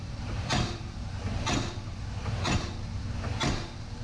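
Evenly spaced sharp knocks, about one a second, over a low steady hum.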